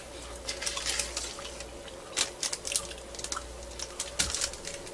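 Chewing a macaron close to the microphone: irregular small crunches and wet mouth clicks over a faint steady hum.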